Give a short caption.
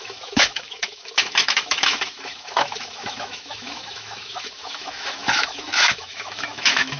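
Machete work on bamboo.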